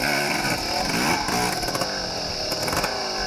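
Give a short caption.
Dirt bike engine revving hard up a steep dirt climb, its pitch rising and falling in repeated surges as the rider works the throttle.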